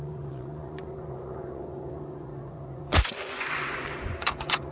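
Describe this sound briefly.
Mosin-Nagant bolt-action rifle fired through a SilencerCo Saker 762 suppressor: four shots, each trailing off in an echo, the last two close together.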